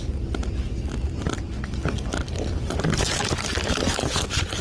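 Plastic shopping bags crinkling and rustling right against the microphone as they are carried. The sharp crackles come scattered at first and grow dense in the second half.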